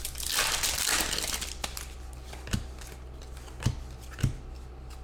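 Football trading cards being handled and shuffled by hand. A papery rustle comes a little under half a second in, followed by a few light clicks and taps as cards are moved about.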